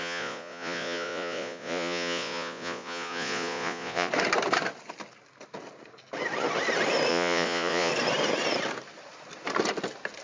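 1/8-scale RC trail crawler's electric motor and drivetrain whining, the pitch wavering with the throttle, over its tyres scraping and crunching on dirt and rock. It stops briefly about four and a half seconds in, then runs again and dies down near the end to a few clicks of stones.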